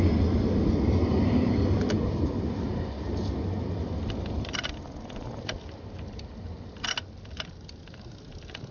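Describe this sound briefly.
Low rumbling street noise during a city-bike ride.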